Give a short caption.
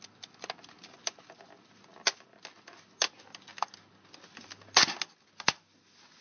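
Clear plastic food pack crackling and clicking as it is handled and pressed shut.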